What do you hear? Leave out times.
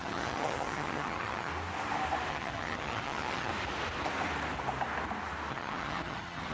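Steady city traffic noise with a low rumble underneath.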